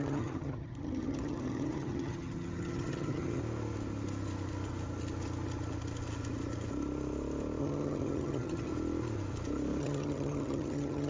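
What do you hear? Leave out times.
Motorcycle engine running under way.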